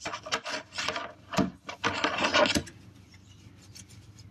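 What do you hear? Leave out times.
Rubbing and handling sounds as an iPhone and its plastic LifeProof case are wiped clean, with a few sharp clicks.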